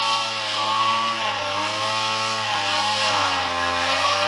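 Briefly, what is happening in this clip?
Small model-airplane engine running with a high buzz, its pitch rising and falling again and again as the RC plane throttles and moves about over the snow.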